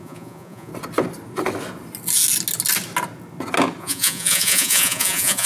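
3D-printed plastic parts being lifted off a 3D printer's glass build plate and set down in a hard plastic organizer tray: an irregular run of clicks, scrapes and clattering knocks, busiest in the middle.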